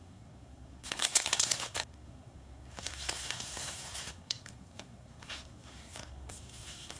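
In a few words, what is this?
plastic wrapper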